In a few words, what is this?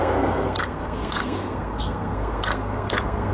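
camera shutter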